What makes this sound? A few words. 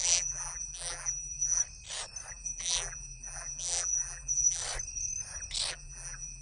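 owl chicks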